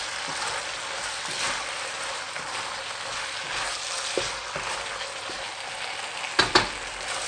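Chicken, cashews and vegetables sizzling in a wok while a wooden spatula stirs and scrapes them through the sauce. A few short knocks break the steady sizzle, with one sharp knock, the loudest sound, near the end.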